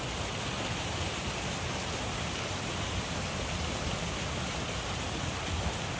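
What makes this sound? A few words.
outdoor ambience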